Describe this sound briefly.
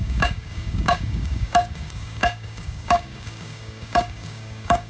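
Batoning: a wooden baton strikes the spine of a D2 steel bushcraft knife, driving the blade down into a chestnut log.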